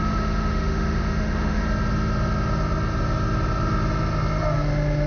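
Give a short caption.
Kubota B2650 compact tractor's three-cylinder diesel engine running steadily while driving its front snowblower.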